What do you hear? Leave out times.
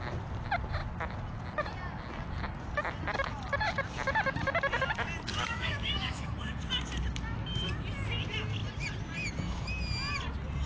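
Distant children's voices shouting and squealing over a low background rumble.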